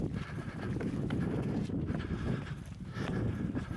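Running footfalls on a rocky, sandy trail, an irregular patter of knocks, over a steady low rumble of wind on the microphone.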